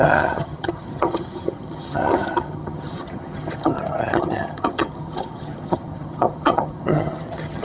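Scattered light metal clicks and knocks, with rustling between, as the timing gear cover of a Volvo D13 diesel engine is handled and fitted against the engine's front.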